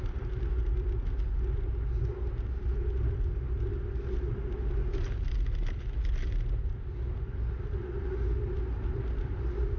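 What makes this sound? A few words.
wind noise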